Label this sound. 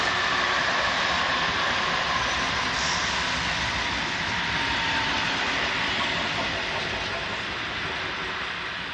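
electric train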